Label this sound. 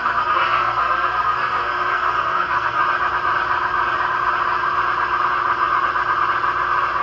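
model train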